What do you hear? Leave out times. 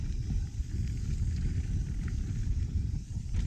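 Wind buffeting a chest-mounted GoPro microphone, mixed with mountain bike tyres rolling over a dirt trail as the bike gets under way downhill.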